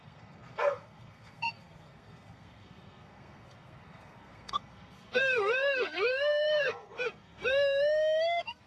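A dog whining in two long, loud, wavering cries, the first swooping up and down and the second held with a slow rise in pitch, over the last few seconds.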